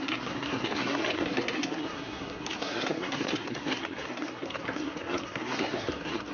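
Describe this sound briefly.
Mountain bike riding along a dirt trail, picked up close by a chest-mounted GoPro: steady rolling noise with a low hum, and frequent clicks and rattles from the bike and trail.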